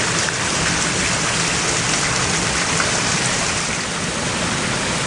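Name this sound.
stream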